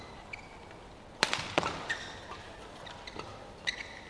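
Badminton rally: several sharp racket hits on the shuttlecock, the two loudest close together a little past a second in, with short squeaks of shoes on the court mat, over steady arena background noise.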